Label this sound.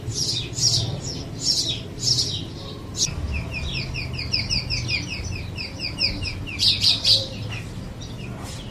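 bird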